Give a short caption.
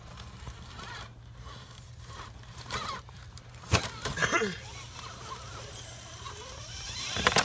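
RC rock crawler climbing granite boulders: its small electric motor and gears whine while the tyres scrape and the chassis knocks on the rock.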